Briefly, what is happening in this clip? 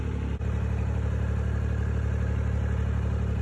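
A motor vehicle engine idling loudly and steadily.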